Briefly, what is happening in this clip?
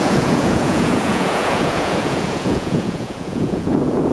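Small waves breaking and washing up a flat sandy beach, a steady surf wash that swells and ebbs, with wind rumbling on the microphone.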